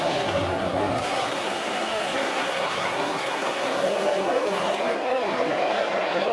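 Two full-bodied drag racing cars launching side by side and running down the strip at full throttle. Their engines climb in pitch through the gears, dropping back at each shift.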